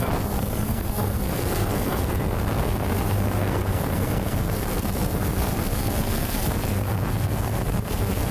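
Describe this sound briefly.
DJI Phantom 2 quadcopter's motors and propellers running with a steady low hum, picked up by the camera mounted on the drone, with wind rushing over the microphone.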